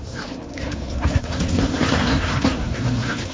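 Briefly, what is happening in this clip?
Dogs at play.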